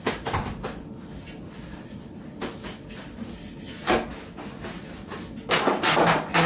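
Kitchen handling sounds: a few light, scattered knocks, then a dense run of clatter and rustling for about two seconds near the end.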